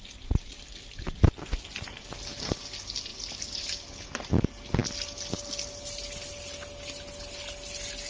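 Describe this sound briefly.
Water running from a tap and splashing onto a wet, lathered dog and the concrete floor, with a few sharp knocks.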